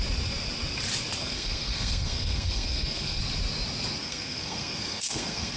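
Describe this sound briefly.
Steady high-pitched insect drone, with a few sharp clicks and rustles scattered through it.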